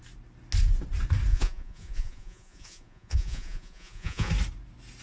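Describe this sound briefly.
Small cardboard boxes being handled: irregular bumps and knocks as they are lifted out of a shipping carton and stacked, with some crinkling of plastic bubble wrap.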